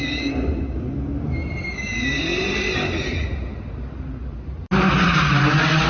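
A car engine revving up and down with tyres squealing in two spells, as in a drift. About five seconds in the sound cuts sharply to a louder engine holding a steady drone, with tyre noise over it.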